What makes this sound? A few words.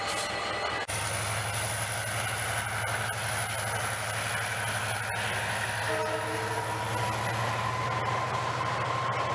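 train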